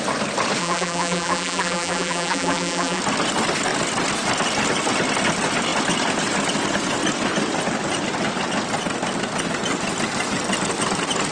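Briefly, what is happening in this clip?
IHC 28-inch wooden threshing machine running steadily off its flat drive belt, its belts, pulleys and works clattering and rattling together with the engine that drives the belt. It is the machine's first run in 59 years.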